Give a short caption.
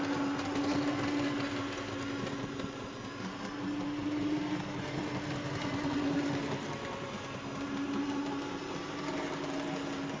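Model railway tank locomotive running around the layout with a short train of wagons: its small electric motor whines, the pitch wavering up and down with speed, over the running noise of wheels on the track.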